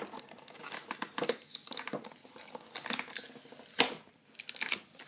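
Cardboard box and plastic packaging being pried open by hand, with crinkling, tearing of tape and many small clicks, and a sharp knock about three and a half seconds in.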